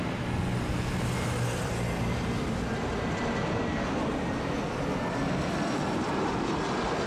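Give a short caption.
Airbus A320's CFM56 turbofan engines on landing approach, passing close by.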